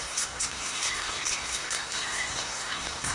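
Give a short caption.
Rabbit chewing carrot tops close to the microphone.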